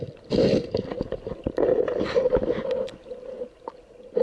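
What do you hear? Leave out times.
Shallow creek water splashing and gurgling as a hand feels among the stones, heard through a camera dipped under the surface, with scattered knocks and bubbling.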